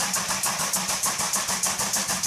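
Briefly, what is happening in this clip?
Steam locomotive C12 66's exhaust blasts in a fast, steady rhythm as it works hard up a steep grade, a powerful chuffing from the chimney.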